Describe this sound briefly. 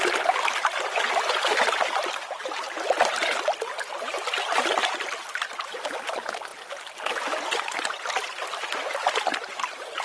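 Gentle water lapping and gurgling as small ripples move across the surface, an uneven wash that swells and eases irregularly.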